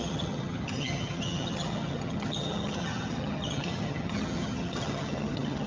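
Badminton rally: sharp racket hits on the shuttlecock a second or two apart, with short squeaks of court shoes on the floor, over a steady low hum in a large echoing hall.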